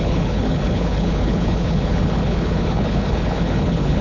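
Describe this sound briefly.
Helicopter engine and rotor noise heard from inside the cabin in flight.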